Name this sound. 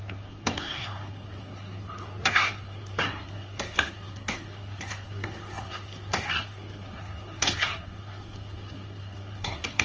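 spoon stirring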